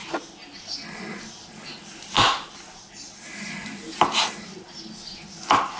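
Kitchen knife chopping wood hedgehog mushrooms on a plastic cutting board: four sharp knocks of the blade hitting the board, spaced about one and a half to two and a half seconds apart.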